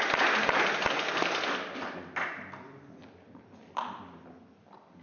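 Spectators in a sports hall clapping after a table tennis point, loud for about three seconds and then fading out. Two sharp knocks follow, about two and three and a half seconds in.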